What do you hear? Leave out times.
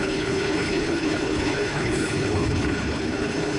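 Coal train hopper wagons rolling past at close range: a steady, loud rumble of wheels on rail with drawn-out wheel squeal, and short high-pitched screeches a few times.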